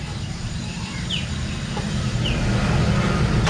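A bird gives a few short, high, falling chirps, about a second apart, over a steady low rumble. A sharp click sounds near the end.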